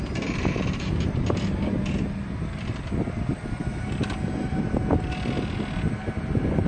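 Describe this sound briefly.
John Deere 6215R tractor's six-cylinder diesel running under load as it turns on the headland, with the six-furrow reversible plough lifted and turning over. The engine runs as a steady rumble, with scattered knocks throughout.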